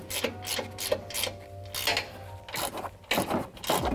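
Ratchet wrench clicking in short, uneven runs as the nuts on a truck's front strut top mount are run down and tightened.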